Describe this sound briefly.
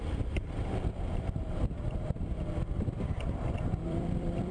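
2013 Hyundai Genesis Coupe 3.8 R-Spec's V6 engine heard from inside the cabin at track speed over heavy road and wind rumble.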